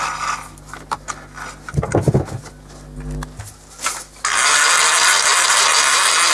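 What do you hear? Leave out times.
Old geared hand crank drill handled and worked on metal.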